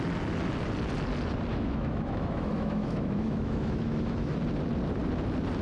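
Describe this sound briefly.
Factory stock race car engine running hard on an oval.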